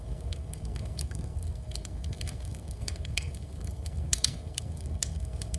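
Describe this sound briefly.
Wood logs burning in a fireplace.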